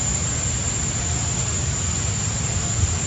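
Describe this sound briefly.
Steady outdoor background noise: a low rumble under an even hiss, with a thin, steady high-pitched whine.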